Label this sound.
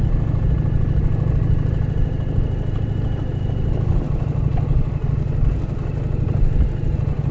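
motorcycle engine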